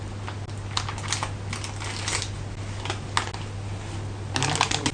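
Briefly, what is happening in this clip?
Plastic packaging of a resealable sheet-mask pouch crinkling and clicking as it is handled and its flip-top lid opened.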